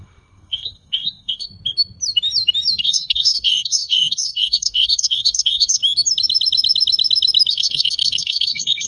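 Goldfinch mule (goldfinch–canary hybrid) singing: a few separate chirps from about half a second in, then a fast, unbroken run of high twittering notes and rapid trills.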